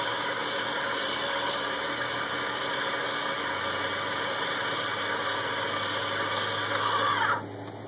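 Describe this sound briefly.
Electric winch motor of a Bruno truck-mounted wheelchair crane whirring steadily as it reels in its lifting strap.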